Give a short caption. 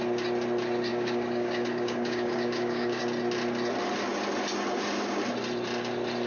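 Central Machinery 10-inch benchtop drill press running at 300 RPM as a twist drill bit cuts into mild-steel square tubing: a steady motor hum with a scraping cut on top.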